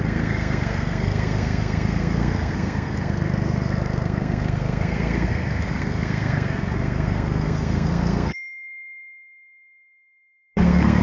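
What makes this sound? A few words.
go-kart engine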